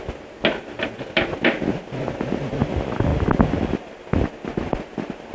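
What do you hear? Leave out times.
Scattered knocks, clicks and scrapes of hard, dry specimens being put down and picked up on a wooden shelf.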